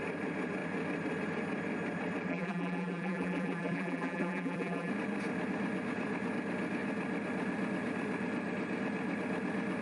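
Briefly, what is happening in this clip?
Diesel locomotive engine running steadily under a constant high whine, with no rise or fall as the coal train rolls by.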